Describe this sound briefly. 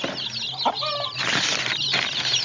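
A flock of young chicks peeping continuously, many rapid high chirps overlapping, with scattered short taps as they peck at a feeding trough.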